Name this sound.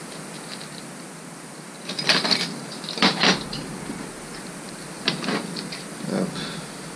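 metal parts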